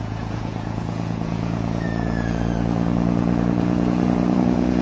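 Diesel railbus engine running as the railbus approaches, growing steadily louder as it nears.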